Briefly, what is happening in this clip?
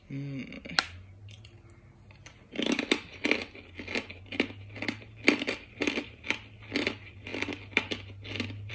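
Crunching and chewing of Kingsford's cornstarch chunks dusted with a flavored powder.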